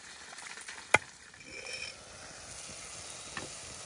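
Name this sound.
chopping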